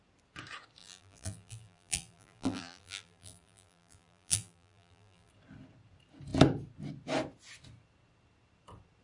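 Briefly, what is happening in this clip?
Small magnetic balls clicking and clacking as they snap together and are pressed into place by hand: irregular sharp clicks.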